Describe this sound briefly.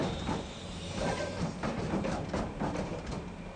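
SNCF Y 8000-class diesel shunting locomotive running at low speed and growing louder as it draws close, hauling a dead electric locomotive.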